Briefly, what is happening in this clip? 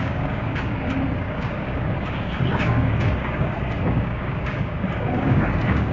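Vehicle engine running low as it crawls over a rutted mud track, heard from inside the cab, with frequent irregular knocks and rattles from the body and suspension jolting over the ruts.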